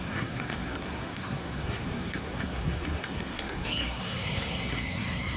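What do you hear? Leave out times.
A group of raccoon dogs chewing and crunching hard food pellets, many short, irregular clicks.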